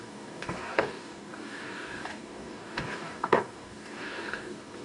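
Metal kitchen tongs clicking and tapping while spreading raw chicken pieces in a disposable aluminium foil pan, with soft scraping of food and foil in between; two sharper clicks, about a second in and about three and a half seconds in.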